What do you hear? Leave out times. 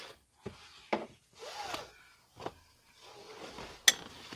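Scattered clicks, knocks and rubbing from a seat belt buckle and its metal latch plate being handled and probed.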